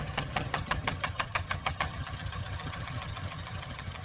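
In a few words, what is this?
truck engine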